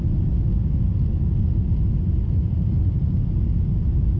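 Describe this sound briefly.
Cabin noise inside a Boeing 777-300ER airliner on its descent to land: a steady low rumble of airflow and its GE90-115B turbofan engines.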